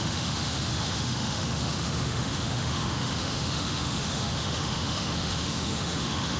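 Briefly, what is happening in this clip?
Freight train's covered hopper cars rolling past close by: a steady rumble and hiss of steel wheels on the rails, even throughout.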